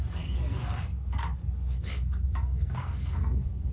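Paintbrush loaded with acrylic paint making short, repeated brushing scrapes, roughly one every half second, over a low steady hum.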